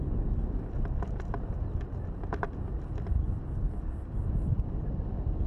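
Mountain bike riding over a dirt singletrack, heard from a camera mounted on the bike: a steady low rumble of wind on the microphone and tyres on the dirt, with clicks and rattles from the bike over bumps. There is a short squeak about two and a half seconds in, and the clicking grows denser near the end.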